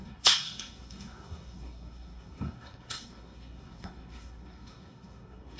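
An aluminium soda can pulled open: a sharp crack and a short fizzing hiss about half a second in. Then a dull knock near the middle and scattered small clicks of utensils and plastic food containers.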